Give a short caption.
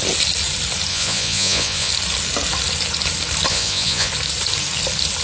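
Pork ribs sizzling in hot oil in a nonstick wok.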